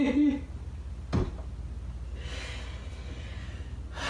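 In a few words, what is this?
laughter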